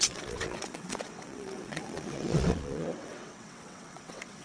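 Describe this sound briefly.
Dove cooing.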